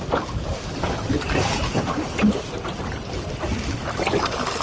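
Wind buffeting the microphone and water slapping against the hull of a small boat at sea, with small irregular ticks throughout and one brief louder sound about halfway through.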